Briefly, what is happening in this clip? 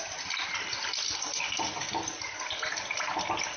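Batter-coated chicken pieces deep-frying in hot oil: a steady sizzle full of small irregular crackles.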